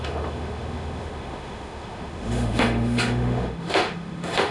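Kitchen knife slicing through small vegetables and striking a plastic cutting board: four sharp knocks in the second half, a little over half a second apart.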